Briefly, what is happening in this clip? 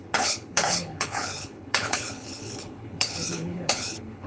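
Steel ladle scraping and knocking roasted semolina out of a steel kadhai into a pot of milk.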